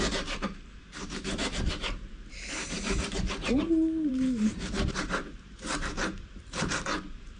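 A kitchen knife chopping tomatoes on a plastic cutting board, in quick bursts of rapid strokes. A short hum that slides up and down breaks in about four seconds in.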